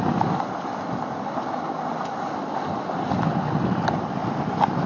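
Water rushing and spraying past the hull of a Hobie 16 catamaran sailing at speed, mixed with steady wind buffeting the microphone. A few faint clicks come through.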